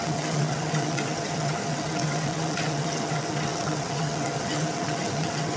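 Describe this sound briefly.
Steel ladle stirring in a clay pot of hot water as a thin wheat-flour batter is poured in, with a few faint clicks of the ladle, over a steady hiss and low hum.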